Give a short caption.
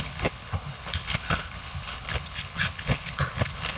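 Small metal snowmobile brake parts clicking and tapping against each other as they are fitted together by hand: a few separate sharp clicks.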